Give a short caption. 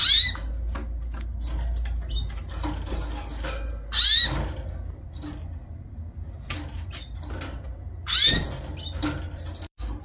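Canaries chirping.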